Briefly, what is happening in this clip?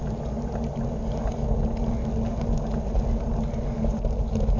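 Wind buffeting a handlebar-mounted camera's microphone together with the steady rumble of bicycle tyres rolling fast over a gravel road.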